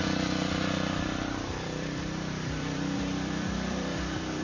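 Extreme 4000 inverter generator's conventional gasoline engine running at a steady speed, heard with its exhaust muffler turned toward the listener.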